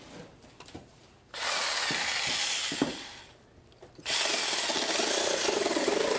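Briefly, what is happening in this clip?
Reciprocating saw cutting through old wooden framing timber.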